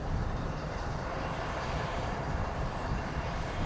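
Two BNSF diesel locomotives idling while stopped: a steady low rumble with a faint hum above it.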